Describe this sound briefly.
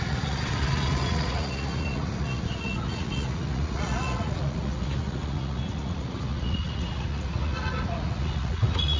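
Roadside traffic.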